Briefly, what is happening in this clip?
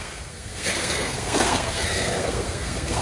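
Small waves washing in and breaking on a pebbly shoreline.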